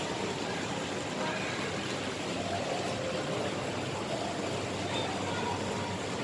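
Shopping-mall atrium ambience: a steady murmur of many distant voices blurring into an even hiss.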